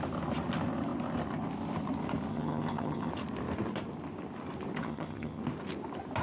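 Luggage being unloaded from a coach's luggage hold: bags rolling and scraping over asphalt, with scattered knocks and clicks. The sharpest knocks come in the second half.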